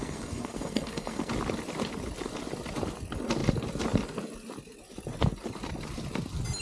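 Mountain bike riding over rough, rocky trail: uneven knocks and rattles from the tyres and frame.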